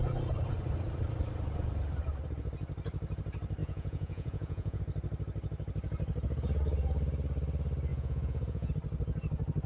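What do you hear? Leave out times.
Motorcycle engine running on a ride.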